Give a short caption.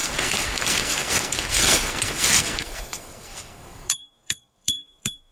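Tent fabric rustling as it is handled.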